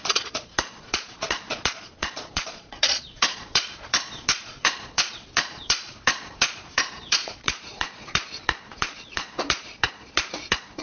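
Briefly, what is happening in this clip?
Hammers striking a red-hot steel blade forged from a chainsaw on a small post anvil.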